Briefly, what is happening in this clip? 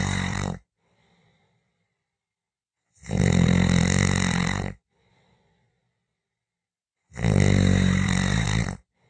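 A person snoring.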